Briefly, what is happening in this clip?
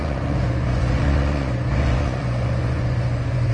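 Old diesel farm tractor working a front-mounted sugarcane grab loader.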